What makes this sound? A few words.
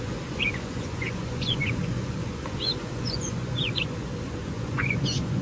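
catbird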